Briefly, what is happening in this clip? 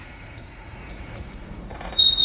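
Light curing unit beeping.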